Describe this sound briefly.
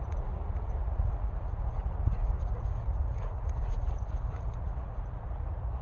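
Dogs' footfalls on turf as a Labrador and an English Setter run and play, with a steady low rumble and many faint short ticks.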